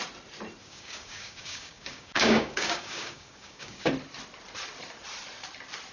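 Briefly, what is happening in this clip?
A few knocks from the steel bar being handled.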